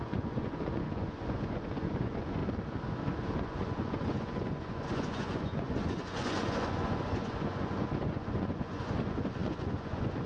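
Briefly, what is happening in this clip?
Inside a Leyland Olympian 11m double-decker bus under way.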